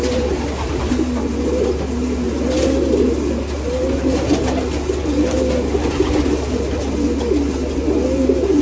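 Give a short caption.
Many racing pigeons cooing without a break, their low coos overlapping one another, over a steady low hum.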